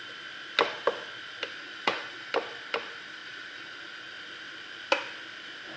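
A metal spoon knocking and clinking against a bowl as a thick cream topping is scooped out: about six sharp knocks in quick succession over the first three seconds, then one more about five seconds in.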